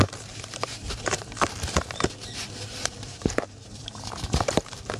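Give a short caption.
Hands squeezing and crumbling lumps of dry, gritty dirt, a dense, uneven run of crunching and crackling as the clods break apart and the crumbs fall into a plastic tub holding water.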